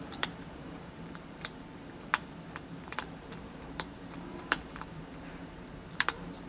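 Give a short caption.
Hedgehog eating dry cat kibble from a plastic bowl: faint, irregular sharp crunches and clicks in clusters, with short pauses between them.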